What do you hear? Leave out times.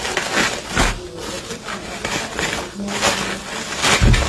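Wired ribbon and starched cotton fabric rustling and crinkling as a bow's loops are fluffed and handled, with a couple of soft bumps against the table.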